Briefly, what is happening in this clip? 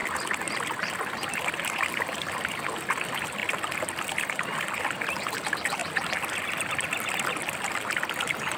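A babbling river running steadily: an even, continuous rush of flowing water.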